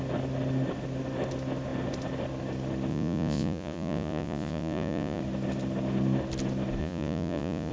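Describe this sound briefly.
Train running, heard from inside the carriage.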